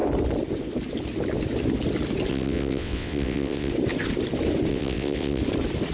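Wind buffeting the microphone: an uneven, gusting low rumble that rises and falls.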